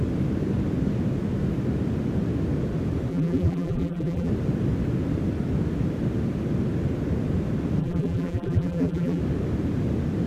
Parques Nacional Yendegaia, Magallanes y la Antártica Chilena, Chile - storm log - the watershed
Rockwell Kent Trail wathershed, wind SW 20 km/h, ZOOM F1, XYH-6 cap
Almost 100 years ago the artist and explorer Rockwell Kent crossed the Baldivia Chain between Seno Almirantazgo and the Beagle Channel via the Lapataia Valley. His documentation* of the landscape and climate is one of the first descriptions of this passage and serves as an important historic reference.
The intention of this research trip under the scientific direction of Alfredo Prieto was to highlight the significance of indigenous traces present in Tierra del Fuego, inter-ethnic traces which are bio-cultural routes of the past (stemming from the exchange of goods and genes). In particular, we explored potential indigenous cultural marks that Rockwell Kent described, traces that would connect the ancestors of the Yagán community with the Kawesqar and Selk’nam in the Almirantazgo Seno area.
*Rockwell Kent, Voyaging, Southward from the Strait of Magellan, G.P. Putnam’s Sons/The Knickerbocker Press, 1924
Región de Magallanes y de la Antártica Chilena, Chile, 24 February 2021